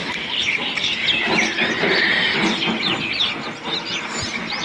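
Birds chirping: many short, high chirps overlapping one another throughout, over faint outdoor background noise.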